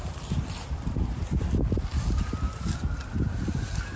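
Scuffling in grass: irregular soft thumps and rustles as a green iguana is snared with a noose pole and pulled up off the bank.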